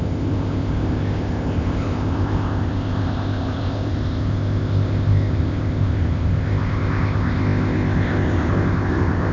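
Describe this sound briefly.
A pack of dirt-track modified race cars running together, their V8 engines revving up in pitch as they accelerate.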